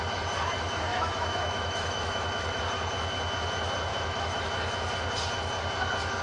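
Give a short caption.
Diesel locomotive standing at idle with a steady, evenly pulsing low throb, under the chatter of a platform crowd.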